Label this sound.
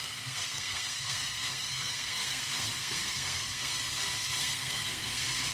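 steam locomotive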